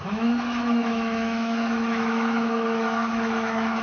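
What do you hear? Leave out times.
Electric detail (mouse) sander sanding an end-grain wenge cutting board with 400-grit paper.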